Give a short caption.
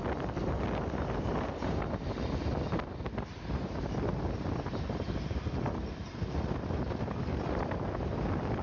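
Wind rushing and buffeting over the microphone of a phone filming from a moving car, with car and road noise underneath; loud and steady throughout.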